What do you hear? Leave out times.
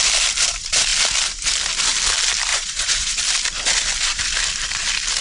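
Aluminium foil crinkling as it is handled and folded by hand, a dense crackle of many small rustles throughout.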